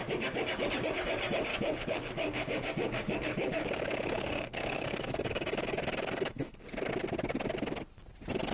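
Japanese replaceable-blade pull saw ripping a wooden board along the grain, in quick even back-and-forth strokes of about four or five a second. The strokes break off briefly twice in the second half. The blade is not a rip-cut blade, which makes this rip cut slow going.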